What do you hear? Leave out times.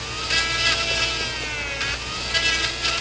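Small electric drill whirring with a high, buzzing pitch that dips and recovers several times, with scattered light clicks.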